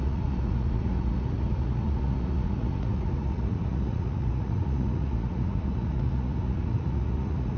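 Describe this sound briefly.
Steady cabin noise inside a Boeing 737-800 on descent: a deep rumble of airflow and its CFM56-7B turbofan engines.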